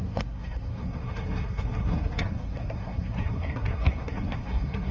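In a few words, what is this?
anchor chain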